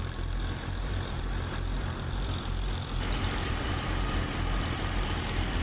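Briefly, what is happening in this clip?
Miniature wheat thresher running, driven by a small motor: a steady machine hum with a fast flutter.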